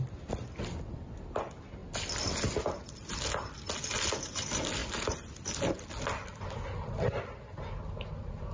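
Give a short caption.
A cat clawing, biting and kicking at a coarse fabric carrot toy with a sisal top: irregular scratchy rustling with scattered sharp clicks.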